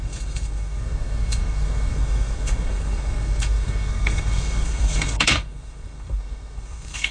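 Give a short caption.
Paring knife peeling a sweet persimmon, with small scraping clicks.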